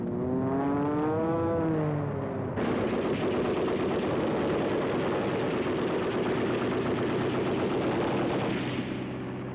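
An aircraft engine whine rising and then falling in pitch, as a plane passes, for about three seconds. Then sustained rapid machine-gun fire over a steady engine drone, breaking off near the end before another burst.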